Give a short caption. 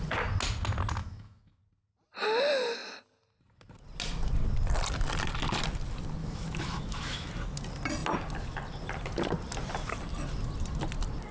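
Large kitchen knife chopping raw whole chickens on a wooden cutting board: irregular sharp cracks and knocks as the blade breaks through bone and strikes the board.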